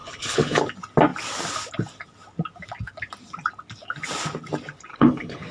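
A large deck of tarot cards being shuffled by hand: irregular clicks and short swishes as the cards slide and tap against each other, with a sharper snap about half a second in and another near the end.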